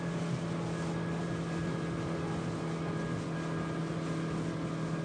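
Motor of an inflatable boat running steadily under way at about 4200 rpm, a constant even hum over a steady hiss of water and wind.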